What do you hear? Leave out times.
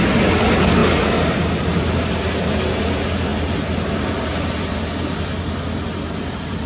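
Motor vehicle noise from a nearby road.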